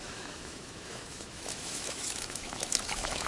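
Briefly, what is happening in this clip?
Water splashing and dripping as a mesh keepnet is handled and laid back into the lake shallows.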